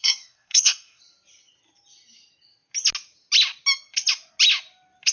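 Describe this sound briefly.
Long-tailed shrike (cendet) giving short, sharp squeaky calls in quick bursts.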